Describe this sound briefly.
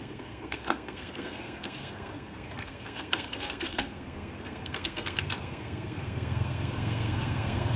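Small metal clicks and clinks of motorcycle clutch plates and the pressure plate being handled and seated in the clutch basket, some in quick runs.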